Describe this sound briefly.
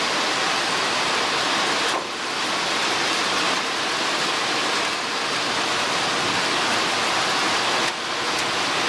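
Steady heavy rain pouring in a thunderstorm.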